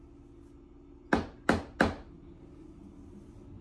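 A spatula knocking three times in quick succession against a stainless steel mixing bowl, sharp ringing knocks about a third of a second apart, as cake batter is being scraped out of the bowl.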